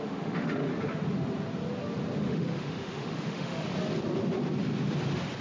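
Strong wind and rain: a low rumble that swells and eases with the gusts, over a steady hiss of falling rain.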